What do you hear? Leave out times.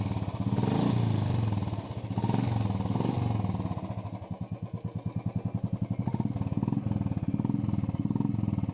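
Royal Enfield Classic 350 single-cylinder engine running through its stock exhaust, rising and falling in speed.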